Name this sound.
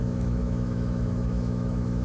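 aquarium pump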